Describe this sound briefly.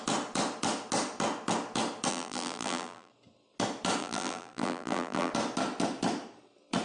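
A hammer sinking a tinplate fruit cutout into a hollow carved in a beech block.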